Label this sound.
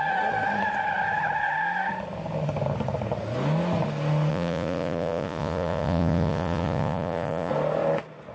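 car engine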